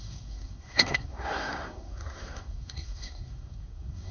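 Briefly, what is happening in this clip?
Gloved hands scraping and rustling in loose, wet dump soil around a buried glass bottle.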